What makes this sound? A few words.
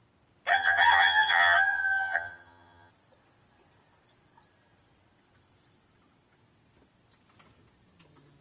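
rooster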